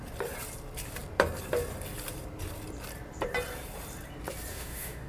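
Whole spices dry-roasting in a pan, stirred with a utensil that scrapes and knocks against the pan about six times.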